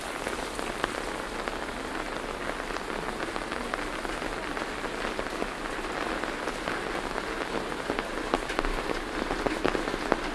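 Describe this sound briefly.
Steady rain falling, with many individual drops ticking close by.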